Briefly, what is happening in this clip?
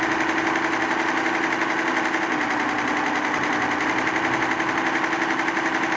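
Embroidery machine with a dual sequin device running at speed, stitching sequins onto fabric.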